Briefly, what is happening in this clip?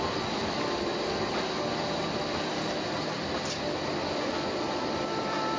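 Steady cabin noise inside an Airbus A320-200 rolling along the runway after landing: the rumble of the engines and the landing gear, with no sudden changes.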